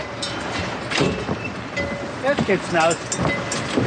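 A few sharp knocks from the cattle trailer's wooden ramp and metal grate as a cow is let off, the loudest about half a second in. An indistinct voice calls in the second half.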